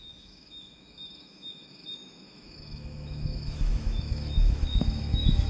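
Crickets chirping in a steady night chorus. About two and a half seconds in, a low rumbling drone comes in and swells, with a few soft thuds near the end.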